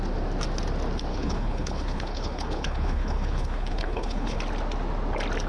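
Steady rush of wind on the microphone and surf against the rocks, with irregular small sharp clicks and taps scattered throughout.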